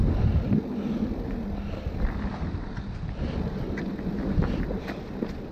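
Mountain bike rolling slowly over a dirt and dry-leaf trail: tyre noise with scattered small clicks and rattles from the bike, over a low wind rumble on the microphone that eases about half a second in.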